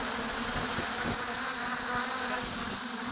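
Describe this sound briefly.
Electric motors and propellers of a ten-engine battery-powered aircraft in flight, making a steady buzzing hum.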